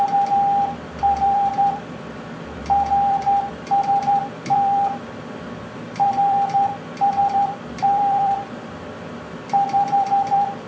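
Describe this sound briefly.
Morse code (CW) sent by hand on a straight key: a steady beep keyed into dots and dashes, in character groups separated by short pauses. Faint clicks and a low hum go with each keyed element.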